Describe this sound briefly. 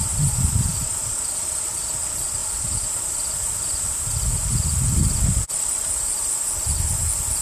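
Steady, high insect chorus of crickets trilling without a break.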